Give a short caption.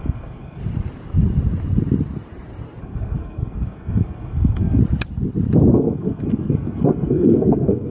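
Wind rumbling on a handheld camera's microphone.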